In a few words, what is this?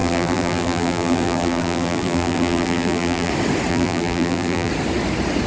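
waterfall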